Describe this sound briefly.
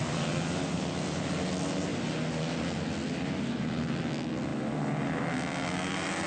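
A pack of 150 cc four-stroke sport motorcycles racing, many engines revving hard at once, their pitches rising and falling as the riders work through the gears.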